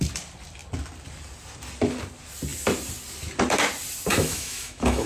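Footsteps: a series of separate knocks and scuffs about every half second to second, loudest a little past the middle.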